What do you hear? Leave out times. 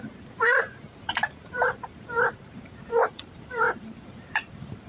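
An animal calling.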